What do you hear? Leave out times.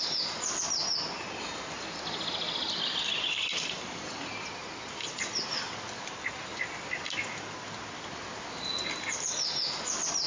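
Small birds chirping and trilling, with a sharp click in each cycle.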